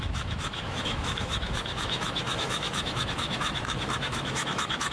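Wood being scraped into fine tinder shavings: fast, even scratching strokes, several a second, without a break.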